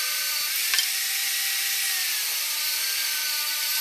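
Jobsite table saw ripping a scrap 2x4 lengthwise into 1.5-inch strips: the blade runs steadily under load with a whine that dips a little around two seconds in. A short knock about a second in.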